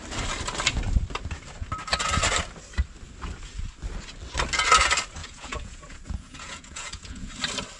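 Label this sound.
shovel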